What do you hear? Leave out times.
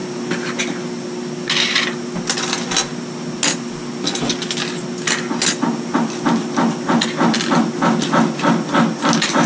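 Plastic LEGO bricks being sorted and handled on a wooden table: scattered sharp clicks and light rattles as pieces are picked up, set down and pressed together.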